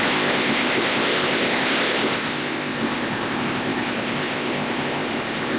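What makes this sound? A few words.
ambient noise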